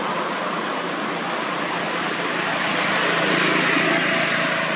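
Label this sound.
road traffic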